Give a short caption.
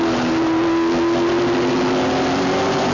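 Late model race car's V8 engine, heard loud from inside the cockpit, running hard at racing speed.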